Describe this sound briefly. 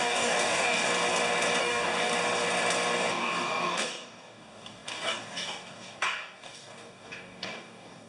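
Arc welding a steel foot onto a worn snowblower skid.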